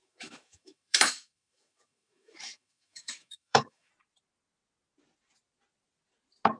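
Steel-tip darts striking a bristle dartboard: three sharp thuds two to three seconds apart, with fainter knocks and rustles between them.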